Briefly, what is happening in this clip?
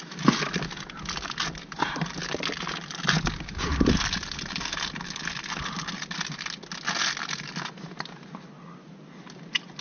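Irregular crinkling of a food wrapper and rustling of cardboard, with scattered small crunches and clicks, as a person eats and shifts about inside a cardboard box.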